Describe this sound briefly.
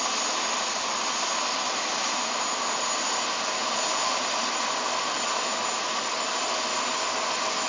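Light single-engine turbine helicopter running on the ground, its skids on the grass, giving off a steady high-pitched turbine whine with an even rushing noise underneath.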